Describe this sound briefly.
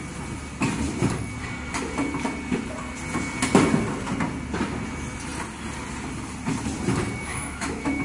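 Machinery of an automatic cup mask production line running.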